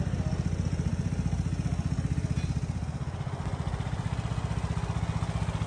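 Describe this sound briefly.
Vespa scooter's single-cylinder engine idling steadily at an even pitch.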